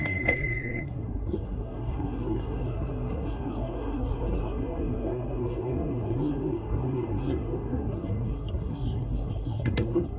Sound effects > Vehicles
VEHMech-Samsung Galaxy Smartphone, CU Automatic Trunk, Close Nicholas Judy TDC
An automatic trunk closing. Birdsong in background.
automatic, car, close, Phone-recording, trunk